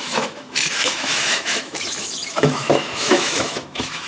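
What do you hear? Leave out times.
Cardboard product box being opened by hand and a white foam packing insert slid out of it: irregular rubbing and scraping of cardboard and foam.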